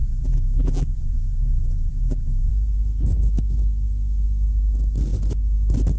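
Industrial noise recording: a heavy, steady low drone with scattered crackles and clicks over it. Near the end the drone abruptly gets louder and fuller.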